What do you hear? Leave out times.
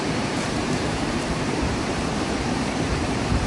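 A steady, even rushing noise.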